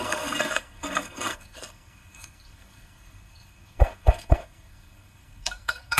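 A welded steel plate scraped twice across a granite surface as gloved hands move it, then sharp metal taps: three hard ones about three and a half seconds in, and a quicker run of lighter, ringing ticks near the end as a thin metal rod touches the plate.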